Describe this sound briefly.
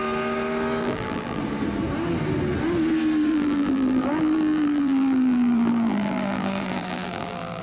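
Historic Formula 1 racing car engines at high revs, passing one after another. The pitch climbs through the gears and drops as they brake or go by.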